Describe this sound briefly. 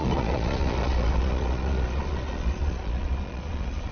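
Freight train of tank cars and boxcars rolling past, wheels rumbling and clicking over the rails.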